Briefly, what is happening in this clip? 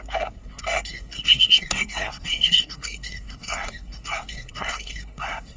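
Grey francolins calling.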